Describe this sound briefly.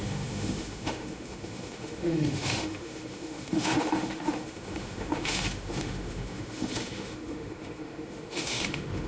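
Spiced water bubbling at the boil in an aluminium pressure cooker pot, with irregular pops and clicks over a steady low hum.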